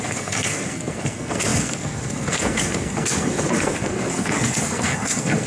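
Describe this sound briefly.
Sheet ice about an inch thick cracking and crunching against a sailboat's hull as the boat forces its way through it. Irregular sharp cracks and snaps come over a low grinding rumble.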